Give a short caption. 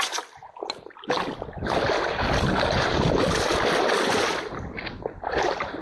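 Rubber boots wading and stomping in a shallow, rocky stream while a hand net is worked through the water.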